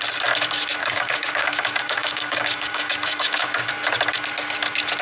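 Black plastic slotted spatula scraping and tapping quickly against a nonstick frying pan as it chops scrambled eggs into small pieces: fast, irregular clicks and scrapes, with a faint steady hum underneath.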